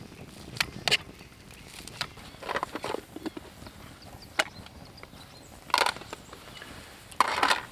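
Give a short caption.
A knife chopping minced meat on a plastic cutting board: irregular sharp taps and knocks.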